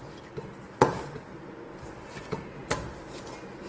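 Gulab jamun dough being kneaded and pressed by hand in a stainless steel bowl: a few dull knocks as the dough and hand press against the bowl, the loudest at the start and about a second in, two softer ones later.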